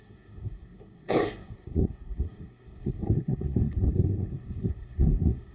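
A person's sudden, sharp, noisy exhalation like a sneeze about a second in. It is followed by several seconds of low, irregular rumbling and thumping.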